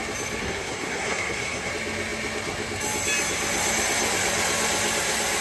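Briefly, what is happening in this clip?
Band sawmill running, its blade sawing through a log on the carriage: a steady machine drone with a thin whine.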